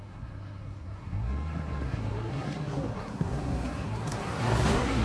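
2024 Toyota Land Cruiser's turbocharged four-cylinder hybrid engine running as the SUV drives along a dirt trail. It revs up about a second in, and a rush of tyre and loose-dirt noise swells to its loudest near the end as the SUV comes close.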